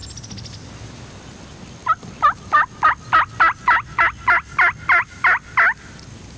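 A run of about a dozen evenly spaced turkey yelps, about three a second, each note breaking from a higher to a lower pitch, in the rhythm of a hen's yelping series.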